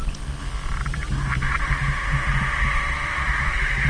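Water lapping and sloshing around a camera held at the water surface, heard as a muffled, uneven low rumble. A steady hiss comes in about one and a half seconds in.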